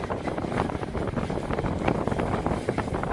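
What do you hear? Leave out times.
Passenger train running along the line, heard from aboard a carriage: a steady rumble of the wheels on the rails with constant rattling and clatter.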